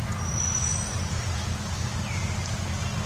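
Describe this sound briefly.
Outdoor ambience: a steady low hum under repeated short, high chirps and small falling calls.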